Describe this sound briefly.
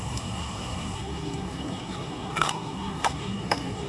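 Wild birds chirping and calling over a steady outdoor background noise.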